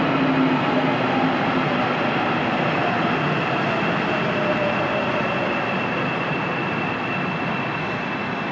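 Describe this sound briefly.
Busan Metro Line 3 electric train pulling into the station, its wheels running on the rails with a continuous rumble.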